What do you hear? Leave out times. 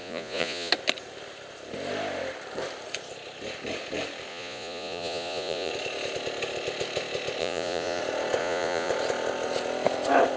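Dirt bike engine idling steadily at a standstill.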